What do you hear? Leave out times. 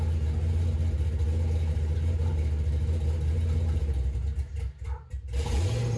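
LS V8 in a swapped Camaro Z28 running steadily soon after a cold start, with a deep low exhaust note.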